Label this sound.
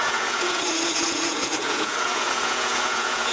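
lathe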